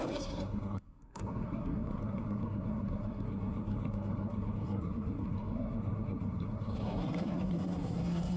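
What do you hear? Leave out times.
A bench drill press runs at slow speed while its bit cuts through steel tangs under heavy feed pressure, over the steady hum of the motor. There are two spells of cutting.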